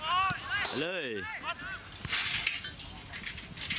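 Footballers shouting short calls to each other during play, several rising-and-falling shouts in the first second and a half, with a few sharp knocks in between.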